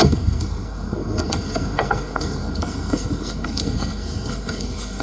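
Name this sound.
hose clamp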